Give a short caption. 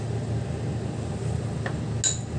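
Metal spoon clinking against a small bowl as a creamy mayonnaise and vegetable mixture is stirred.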